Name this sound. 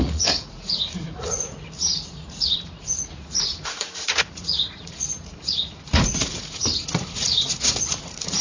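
bird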